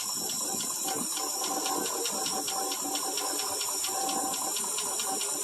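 1963 International C120's 266 V8 running on gasoline poured straight into the carburetor, a steady hiss with a light tick about five times a second.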